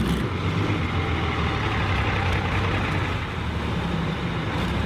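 Tank-derived V12 diesel engine in a modified tractor running steadily at low revs, exhausting through short individual stacks with no mufflers.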